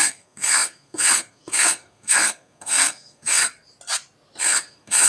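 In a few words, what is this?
hand filing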